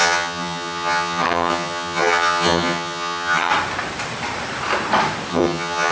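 Irregular light clicks and knocks of bottle tops and a stick being handled and fitted as wheels onto a milk-carton toy car on a table, the two loudest about one and three and a half seconds in.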